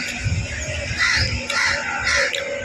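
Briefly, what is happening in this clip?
Crows cawing again and again, many short calls one after another, with other birds calling in between.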